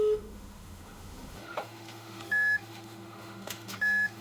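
Telephone call ringing out on speaker. A steady low ringback tone ends just after the start, then the line changes and two short high beeps sound about a second and a half apart. The call goes unanswered.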